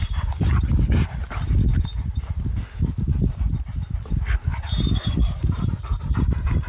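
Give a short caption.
Kangal dog panting hard in quick, uneven breaths, out of breath after rough play.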